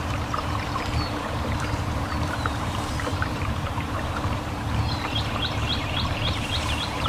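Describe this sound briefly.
Steady rushing water-like noise.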